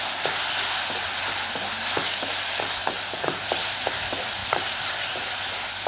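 Chopped tomatoes, onion and green chillies sizzling in hot oil in a metal pan, stirred with a wooden spatula that knocks and scrapes against the pan in scattered short clicks over a steady hiss.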